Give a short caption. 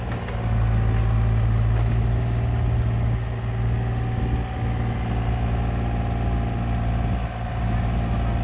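Amphibious excavator's engine running steadily under work, a constant low hum with a few brief dips in level.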